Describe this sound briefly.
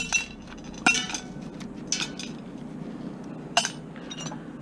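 Pieces of scrap metal clinking and clanking as they are handled.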